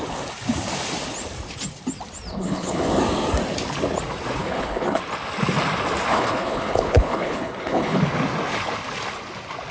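Water sloshing and splashing as young elephants wade and splash in a waterhole, with a single sharp click about six and a half seconds in.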